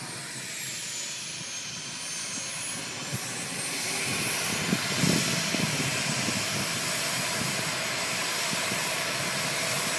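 P160SE model jet turbine of an RC SkyMaster Viper running as the jet taxis on the runway. Its high whine dips in pitch early on, rises again and then holds steady over a rushing noise, growing louder as the jet comes closer.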